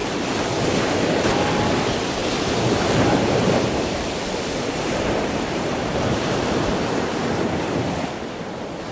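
Steady rushing noise of wind and surf at the seashore.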